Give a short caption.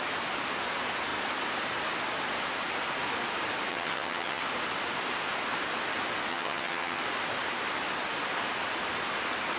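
Steady rush of mountain waterfalls cascading down steep rock slabs.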